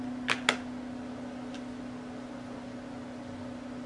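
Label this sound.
hum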